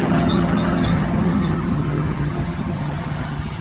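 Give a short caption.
A heavy truck passing close by on the highway.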